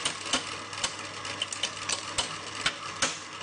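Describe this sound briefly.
Bench drill press motor starting and the bit drilling into a metal bar, running steadily.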